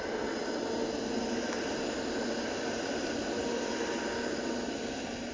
Soundscapes > Urban
Passing Tram 4
A sound of a tram passing by. The sound was recorded from Tampere, next to the tracks on the street. The sound was sampled using a phone, Redmi Note 10 Pro. It has been recorded for a course project about sound classification.
city, field-recording, outside, street, traffic, tram, trolley, urban